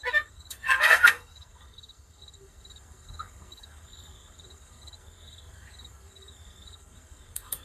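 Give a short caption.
Metal spoon clinking and scraping in an enamel mug as a drink is stirred, in two spells of several clinks each, over crickets chirping steadily.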